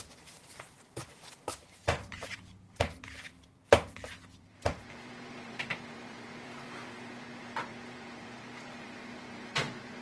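Bread dough slapped and kneaded by hand on a wooden pastry board, a quick run of sharp knocks. About four and a half seconds in, an electric oven starts running with a steady hum, with a few clicks on top and a sharper click near the end before the hum stops.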